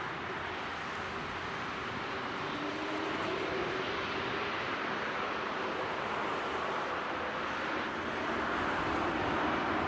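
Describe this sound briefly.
Airbus A350 jet engines (Rolls-Royce Trent XWB) running.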